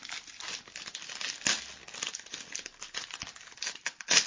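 Small plastic snack packet being crinkled and pulled open by hand: a steady run of crackling, with two louder sharp crackles, one about two seconds in and one near the end.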